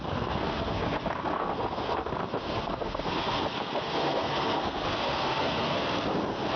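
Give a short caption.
A passenger train running on its track, heard from an open carriage window: a steady rumble with irregular clicks and knocks from the wheels on the rails, under heavy wind buffeting the microphone.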